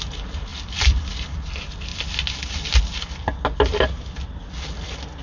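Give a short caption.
Plastic wrap on a block of cheese crinkling and tearing as a knife slits it open and fingers peel it back, with a few sharp clicks and knocks.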